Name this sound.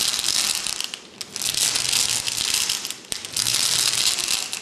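glass stones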